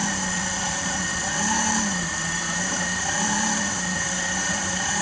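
Small battery-powered electric motor of a Casdon Hoover Electron 1100 toy washing machine turning its drum of wet washing. It gives a steady high whine over a lower hum that rises and falls about every two seconds, starting and stopping abruptly with a click. The owner thinks this motor could do with replacing.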